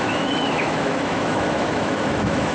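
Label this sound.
birds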